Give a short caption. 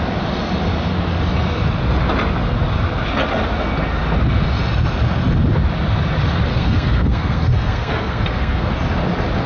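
Heavy diesel earthmoving machinery, an excavator loading a dump truck, running steadily.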